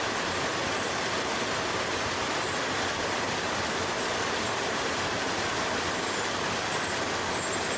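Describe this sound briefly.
Mountain stream running steadily over rocks and pools: an even, unbroken rushing of water.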